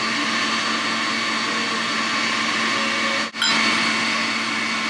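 A steady, even hiss with no clear tone or rhythm, dropping out for a moment about three and a half seconds in.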